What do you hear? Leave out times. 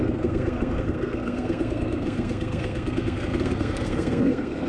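KTM 300 XC-W TPI two-stroke dirt bike engine running under throttle on the trail, revs rising and falling.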